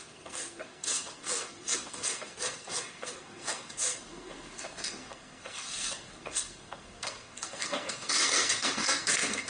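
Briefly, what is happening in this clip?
Sheet-metal stove pipe and trim ring being handled and pressed into place.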